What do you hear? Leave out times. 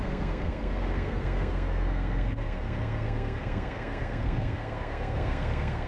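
Toyota Hilux 3.0-litre four-cylinder turbodiesel driving along a dirt track: steady engine and tyre noise, heard from a camera mounted on the outside of the body.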